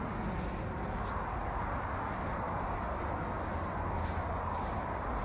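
Steady traffic noise from cars on a multi-lane highway, with faint footsteps on a dirt path about twice a second.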